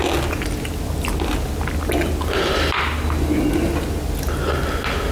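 Close-miked chewing of instant noodles, with a few sharp clicks, the loudest about three seconds in.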